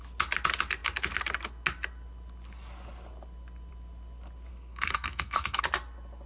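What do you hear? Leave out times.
Typing on a computer keyboard: several short bursts of rapid key clicks.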